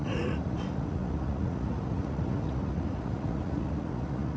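Steady road and engine noise inside a moving car's cabin: a low rumble with a faint steady hum.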